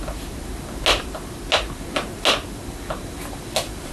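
Several small, sharp clicks at irregular intervals over near silence, the loudest about a second in and again about two and a half seconds in.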